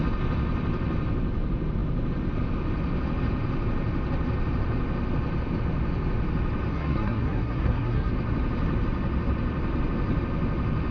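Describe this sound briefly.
Steady engine and road drone inside a Chenglong truck's cab while cruising at highway speed.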